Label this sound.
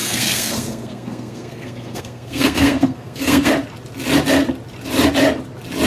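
knife chopping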